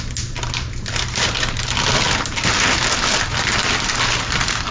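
Plastic zip-top bag crinkling as it is shaken and worked by hand to coat frog legs in dry breading, a dense rattling hiss with many small crackles. A low steady hum runs underneath.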